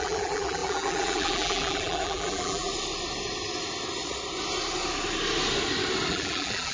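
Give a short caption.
Aircraft engine running steadily, a loud even noise with no breaks.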